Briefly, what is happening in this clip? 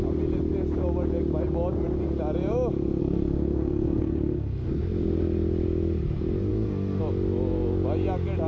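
Bajaj Pulsar 200NS single-cylinder engine running under way through an aftermarket Akrapovic-style exhaust, its pitch dropping and climbing again several times as the rider works the throttle and gears.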